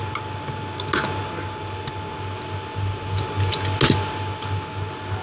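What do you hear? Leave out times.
Typing on a computer keyboard.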